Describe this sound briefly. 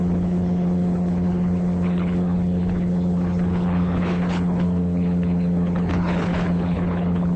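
A small boat's motor running at a steady speed, a constant low drone.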